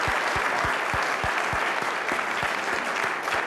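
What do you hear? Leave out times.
Audience applauding, a dense steady clatter of many hands.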